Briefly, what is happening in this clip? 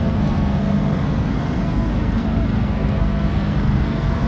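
Steady road traffic noise, a low rumble with no distinct events.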